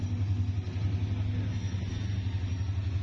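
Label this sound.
diesel locomotive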